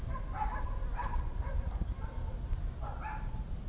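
A dog barking, a cluster of barks in the first second and a half and another about three seconds in, over a steady low rumble of wind on the microphone.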